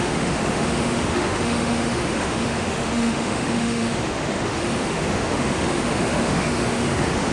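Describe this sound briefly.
ParkZone T-28 Trojan RC plane's electric motor and propeller humming in flight, under a steady rush of wind over the belly-mounted camera's microphone.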